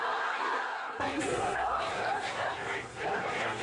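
A man's loud, drawn-out shouting, his voice wavering up and down in pitch. About a second in there is an abrupt cut to a group of overlapping voices talking and calling out over a low background hum.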